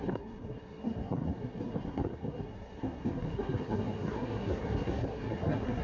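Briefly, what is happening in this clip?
Passenger train coaches running on curving track, with the wheels rumbling and clattering on the rails.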